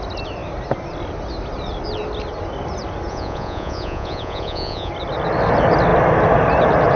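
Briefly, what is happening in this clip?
Small birds singing, many quick chirps throughout, over a steady low rumble with a faint hum.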